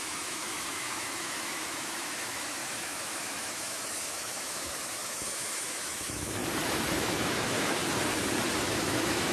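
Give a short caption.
LYR Class 23 0-6-0 saddle-tank steam locomotive blowing off steam through its safety valves.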